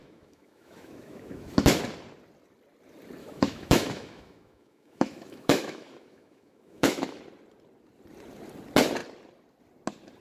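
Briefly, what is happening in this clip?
Aerial fireworks going off.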